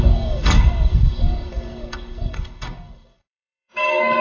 Carreira de S.Francisco 7O5O-16O Montemor-o-Novo - Campanário
Montemor-o-Novo, Portugal, June 2014